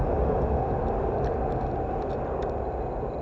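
Loud, steady rumbling roar of a passing vehicle or aircraft overhead, slowly fading.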